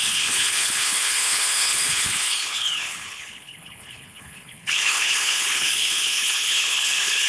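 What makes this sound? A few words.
power tool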